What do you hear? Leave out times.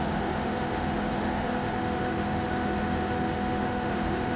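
CNC 3020 router's 800 W spindle, spinning a 0.093-inch four-flute end mill at about 20,000 rpm, facing a 1-inch round bar of 6061 aluminium. A loud, steady spindle whine mixed with the noise of the cut, unchanging throughout.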